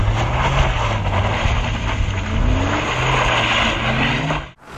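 Motor vehicle engine running under way, its note wavering up and down over a steady rush of wind and road noise. The sound cuts out briefly near the end and then resumes.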